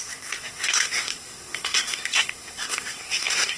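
A small cardboard product box being pulled open by hand and the liner pencil worked out of its packaging: irregular crinkles and crackles of paper packaging, several over a few seconds.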